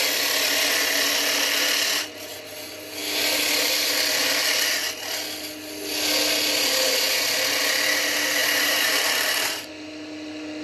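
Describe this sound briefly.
Wood lathe running with a steady hum while a turning tool cuts the spinning wooden blank.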